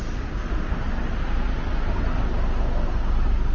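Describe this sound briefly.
Taxi driving slowly past close by.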